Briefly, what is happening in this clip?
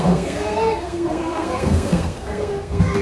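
Indistinct chatter of several voices, children's among them, talking and playing as a church service breaks up.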